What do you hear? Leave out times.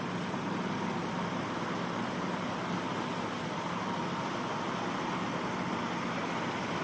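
Heavy truck engine running under load as the truck is pulled out of the surf on a tow cable, mixed with the steady wash of waves.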